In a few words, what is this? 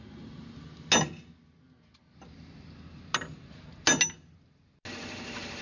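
metal clank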